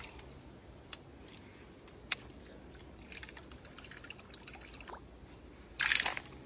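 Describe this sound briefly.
Short loud water splashes on the surface of a weed-covered pond.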